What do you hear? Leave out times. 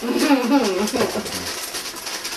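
Indistinct voices in a small room.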